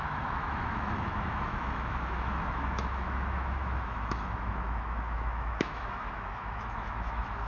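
Steady outdoor background noise with a low rumble, broken by a few sharp knocks of tennis balls being struck or bounced: three clear ones about a second and a half apart, then a few fainter ones near the end.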